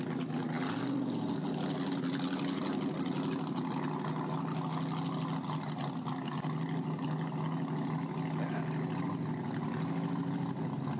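Large exposed inboard engine of a small open motorboat running steadily at low speed.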